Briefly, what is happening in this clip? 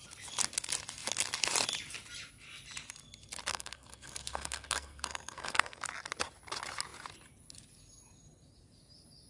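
Wrapper and foil of a Cadbury Dairy Milk bar being torn open and peeled off by hand.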